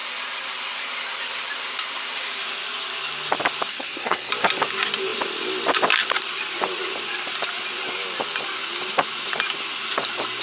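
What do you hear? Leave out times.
Wooden chopsticks clicking and scraping against a small bowl as noodles and fried cheese balls are picked up.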